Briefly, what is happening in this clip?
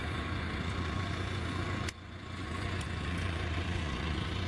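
Diesel engine of a Caterpillar 416B backhoe loader running steadily with a low hum.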